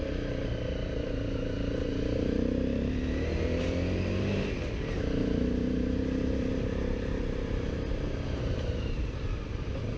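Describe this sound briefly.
Motorcycle engine running steadily under way.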